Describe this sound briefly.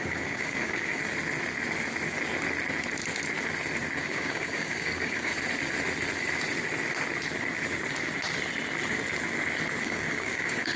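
A pot of okra soup simmering, bubbling and sizzling steadily.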